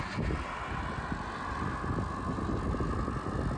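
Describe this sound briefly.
Outdoor road traffic noise, a steady wash with a slowly falling tone, with wind rumbling on the microphone.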